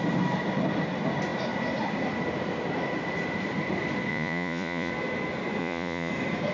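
Inside a British Rail Class 319 electric multiple unit on the move: a steady rumble of wheels on rail, with a thin steady whine above it.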